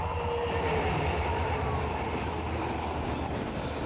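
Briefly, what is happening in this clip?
Triple-headed freight train passing.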